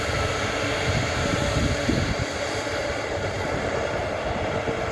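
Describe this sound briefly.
Airbus A320 twin turbofan engines running with a steady whine as the jet taxis past.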